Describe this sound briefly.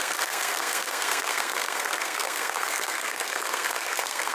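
Large seated audience applauding.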